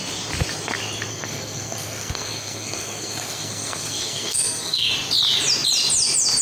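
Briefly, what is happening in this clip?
Wild birds calling in the forest.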